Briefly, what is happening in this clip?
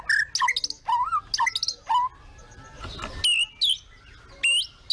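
White-rumped shama singing: loud, varied phrases of whistles, chirps and fast trills with sharp pitch glides, broken by a few short pauses.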